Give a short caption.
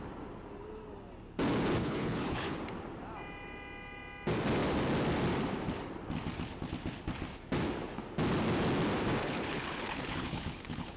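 Aerial fireworks shells bursting.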